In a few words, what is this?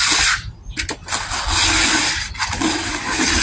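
concrete trowel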